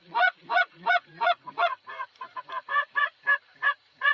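A rapid, regular series of goose honks, about three a second and some fourteen in all, briefly shorter and quicker around two seconds in, stopping just before the end.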